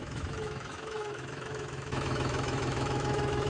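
John Deere tractor's diesel engine running, heard from the driver's seat, growing louder a little over one and a half seconds in.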